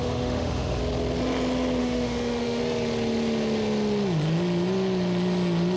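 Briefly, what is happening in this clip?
Turbocharged diesel engine of a Ford pickup at full throttle under load, pulling a sled.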